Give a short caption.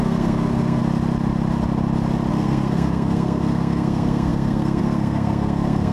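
Buell Blast's single-cylinder motorcycle engine running steadily under way, on a freshly re-jetted carburetor.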